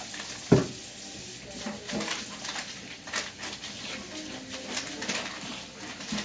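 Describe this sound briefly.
Kitchen work at the counter: dishes, pots and utensils clinking and scraping over a steady hiss.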